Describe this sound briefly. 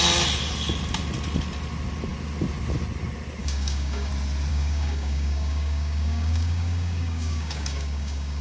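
A diesel engine runs steadily, with a chainsaw cutting in two stretches.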